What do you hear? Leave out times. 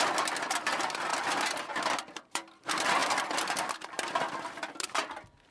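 Glass bottles and cans clattering and rattling together as they are put into a bag, a dense run of clinks and knocks with a few brief pauses.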